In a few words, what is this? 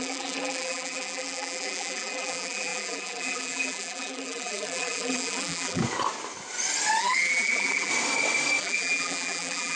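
RC helicopter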